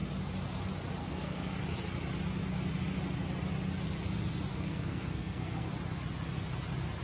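Steady low rumble with an even hiss over it, unchanging throughout, with no distinct calls or knocks.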